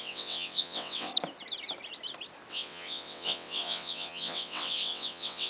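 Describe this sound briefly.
A boxful of Cornish and Polish chicks peeping without pause.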